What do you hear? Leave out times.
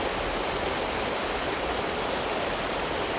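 Waterfall: a steady, even rush of water pouring over rock.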